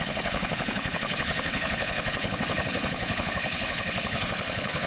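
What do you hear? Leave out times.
CH-47 Chinook tandem-rotor helicopter in flight.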